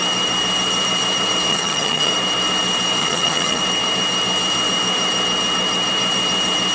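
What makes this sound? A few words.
lathe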